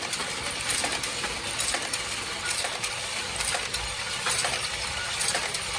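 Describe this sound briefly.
Metal-forming machinery running with a dense, irregular clatter of metal clicks over a steady low rumble.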